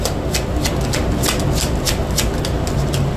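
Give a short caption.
A deck of tarot-style reading cards being shuffled by hand.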